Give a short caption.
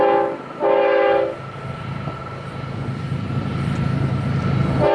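Union Pacific diesel freight locomotive's multi-note air horn: one long blast, a short one.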